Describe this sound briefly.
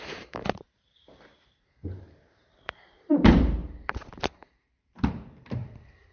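Rear seatbacks and doors of a 2012 Kia Soul being folded, latched and shut.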